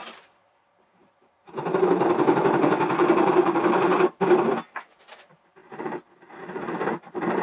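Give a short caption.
Japanese handsaw cutting a hardwood rail, the footage sped up so the strokes run together into a fast, even rasping buzz.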